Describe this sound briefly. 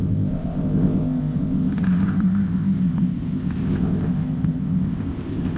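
Turbocharged KA24DET four-cylinder engine of a Nissan 240SX (S14) accelerating hard, heard from inside the cabin.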